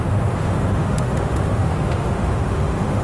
île Percée, Moëlan-sur-Mer, France - Ile Percée NW
Little animals in the water and rocks, Zoom H6